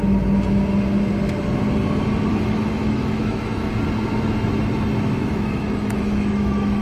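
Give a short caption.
Boeing 717's rear-mounted Rolls-Royce BR715 turbofans heard from the cabin at taxi power: a steady low drone that pulses in and out at times.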